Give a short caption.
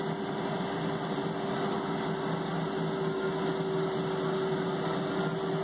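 John Deere 3720 compact tractor's three-cylinder diesel engine running steadily under load, driving a bush hog rotary cutter through tall grass.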